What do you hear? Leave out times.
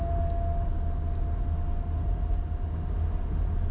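Car driving at steady speed, heard from inside the car: a constant low rumble of engine and road noise.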